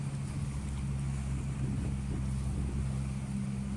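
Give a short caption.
Motorboat engine running with a steady low hum, over wind and rushing water.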